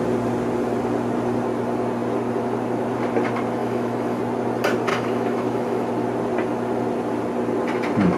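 Low, steady hum from the running IMSAI 8080 computer, with one sharp click about five seconds in and a couple of fainter ticks.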